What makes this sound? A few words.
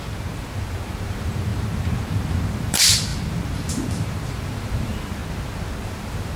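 air rifle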